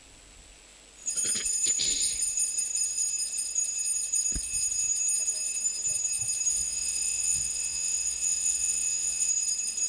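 Altar bell ringing continuously in a steady, high, shimmering tone, starting about a second in, as the chalice is elevated at the consecration.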